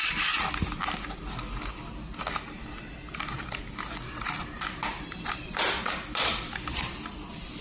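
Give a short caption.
Plastic toy train being handled in gloved hands.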